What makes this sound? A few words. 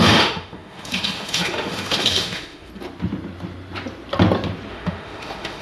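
kitchen sink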